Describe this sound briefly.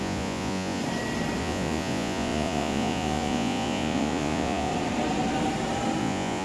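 Electric commuter train starting to move: a faint motor whine rises slowly in pitch over a steady rumble.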